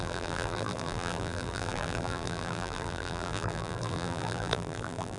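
Spinning reel being cranked to bring in a snagged bunker, a faint steady whir over the soft wash of wind and water, with a small click near the end.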